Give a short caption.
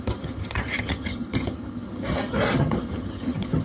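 Scattered light clicks and taps of cards and plastic holders being handled.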